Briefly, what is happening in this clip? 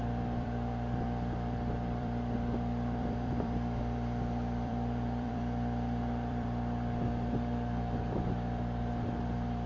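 Boat engine running steadily while cruising, heard from on board: a constant drone with several even, unwavering tones.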